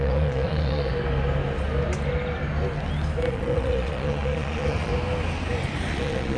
Soundscapes > Urban
Tarragona 13 May 2024 ext ambience
Sounds of pigeons or doves cooing, birds cawing and tweeting, and distant traffic in Tarragona, Spain in 2024. Recording device: Samsung smartphone.
birds, distant-traffic, doves, doves-cooing, pigeons, Spain, Tarragona